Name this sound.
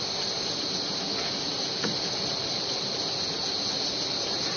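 insects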